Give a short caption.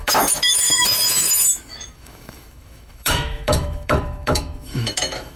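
Metal hand tools knocking and clinking on a car's front sway bar end link and its nut.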